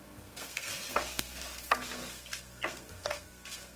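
Wooden spatula stirring coriander seeds, peanuts and dried red chillies frying in sesame oil in a stainless steel pan: about five scraping strokes over a light sizzle.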